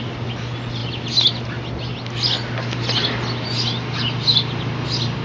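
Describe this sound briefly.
Wild birds chirping.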